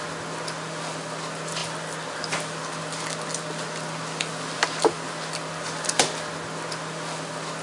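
A handful of scattered sharp clicks, a Pomeranian puppy's claws on a hard floor as it moves about, over a steady low hum.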